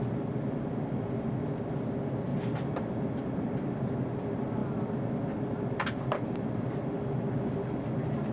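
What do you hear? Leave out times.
Steady cabin noise inside an Airbus A340-300 on descent: engine and airflow rumble heard from a window seat beside the wing.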